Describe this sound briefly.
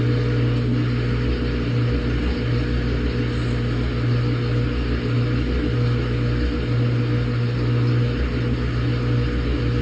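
Samsung top-load washing machine running a quick wash cycle: a loud, steady motor hum with a few constant tones, the title calls it loud.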